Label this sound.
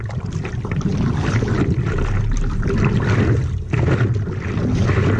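paddleboard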